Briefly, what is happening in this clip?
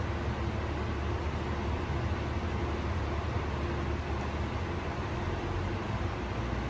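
BMW M340i's B58 turbocharged inline-six running steadily on a chassis dyno under a steady rush of air from the dyno's cooling fans.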